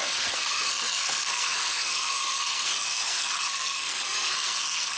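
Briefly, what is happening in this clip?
Clockwork spring motor and gear train of a 1999 Schylling tinplate railroad hand car running, a steady mechanical whirring as the wound-up toy drives along.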